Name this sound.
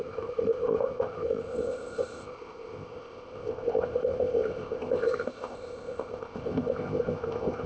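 scuba bubbles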